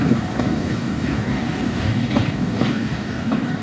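Railway passenger coaches rolling past at a platform behind a steam locomotive: a steady low rumble of wheels on rail, broken by irregular sharp clicks as the wheels cross the rail joints.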